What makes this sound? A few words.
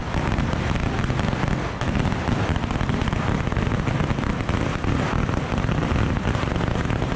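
firecrackers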